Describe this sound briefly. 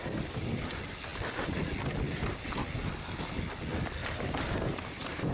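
Mountain bike ridden fast down a dirt forest trail, heard from a helmet-mounted camera: a constant rush of wind and tyre noise, with the bike rattling and knocking over bumps.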